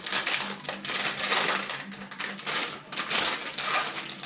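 Thin clear plastic bag crinkling and rustling in irregular bursts as hands open and handle it.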